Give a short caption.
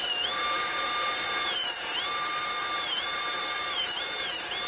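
Handheld rotary tool with an abrasive cut-off wheel running at high speed and cutting steel.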